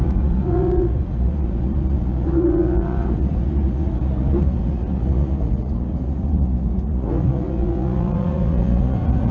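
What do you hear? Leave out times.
2016 Porsche 911 GT3 RS's naturally aspirated 4.0-litre flat-six at full racing pace, heard from inside the cabin over road and wind rumble.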